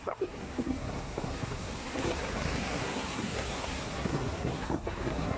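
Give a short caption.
Strong wind buffeting the phone's microphone over rough surf churning and breaking around the wooden pier's pilings.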